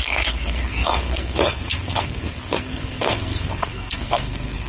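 A person chewing a mouthful of rice and curry eaten by hand, close to the microphone. The chewing comes with about a dozen sharp, irregular crunches.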